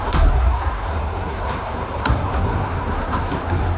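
A few faint, sparse clicks of a pen tapping a drawing tablet as a word is handwritten, over a faint low hum.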